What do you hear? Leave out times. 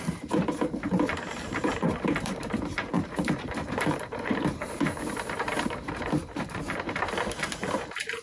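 Screws being tightened by hand into the metal cabinet of a Sansui T60 stereo tuner: a dense run of irregular small clicks and taps.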